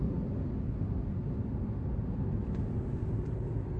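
Steady low rumble of a car cruising at highway speed, heard from inside the cabin: road and engine noise.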